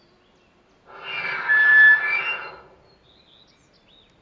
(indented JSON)
{
  "title": "Třeboň, Czech Republic - Local brewery in Trebon",
  "date": "2009-05-03 10:51:00",
  "description": "The sound of beer being cooked?",
  "latitude": "49.00",
  "longitude": "14.77",
  "altitude": "433",
  "timezone": "Europe/Prague"
}